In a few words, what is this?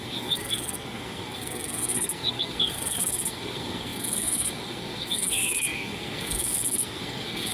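birds and insect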